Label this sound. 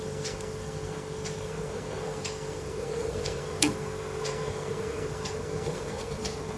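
ticking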